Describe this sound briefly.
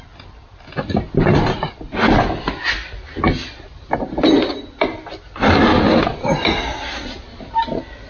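Heavy cast-iron Record No. 6 bench vise being tipped over and laid on its side on a wooden workbench.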